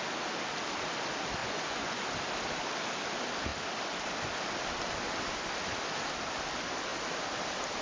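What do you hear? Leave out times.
Mountain river water rushing over rocks in a steady, even rush.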